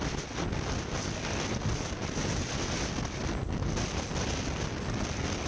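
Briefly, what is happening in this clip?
Steady rush of wind buffeting the microphone held out of a moving passenger train, over the train's running rumble on the track. The noise stays loud and even throughout, with no clear rhythm of wheel beats.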